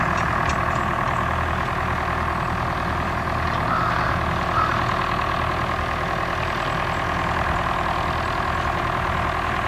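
1971 David Brown 990 tractor's four-cylinder engine running steadily under load while driving a Woods bush hog (rotary mower) cutting the hillside.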